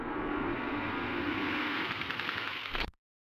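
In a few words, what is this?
car engine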